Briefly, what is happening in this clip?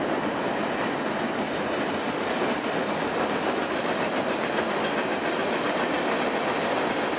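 Freight cars of a mixed train (tank cars, boxcars and hoppers) rolling steadily across a steel deck-truss bridge, a continuous, even noise of wheels on rail.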